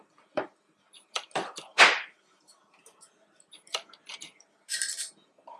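Clicks and knocks from a plastic blender cup being unscrewed from its blade base and handled, the loudest a single clunk about one and a half seconds in. Near the end a wooden spatula scrapes briefly inside the upturned cup as thick sauce is worked out.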